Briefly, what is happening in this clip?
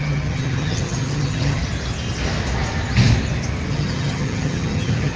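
Steady low outdoor background noise.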